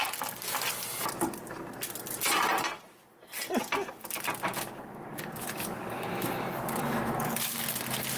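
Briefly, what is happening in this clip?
Clear plastic wrap crinkling and rustling as it is handled over a workbench, with small clicks of metal parts.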